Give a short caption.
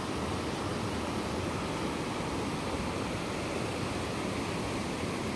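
Steady, even rushing noise of typhoon weather, wind and water.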